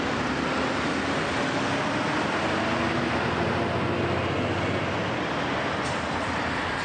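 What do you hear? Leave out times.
Road traffic going round a roundabout: cars, vans and lorries, among them an articulated lorry, passing close by as a steady wash of engine and tyre noise, with engine notes rising and falling as vehicles slow and pull away.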